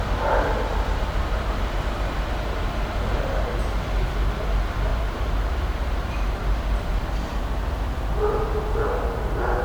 backyard continued: a dog barks (never heard before), someone locks a bike, night ambience
(Sony PCM D50)